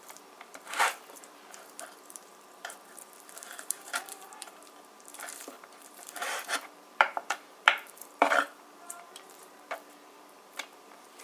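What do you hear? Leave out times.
A steel cleaver chopping and knocking on a bamboo cutting board as chicken drumsticks are deboned: short, sharp knocks at irregular intervals. Later, water splashes and drips as raw chicken is rinsed by hand in a plastic bowl of water in a sink.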